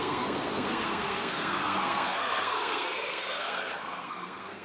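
Tour bus driving close past, its engine and tyre noise swelling to a peak about one and a half seconds in, then fading as it moves away.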